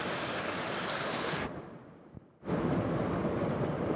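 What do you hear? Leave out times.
Muddy rainwater runoff rushing through a drainage channel in heavy rain, a steady rushing noise.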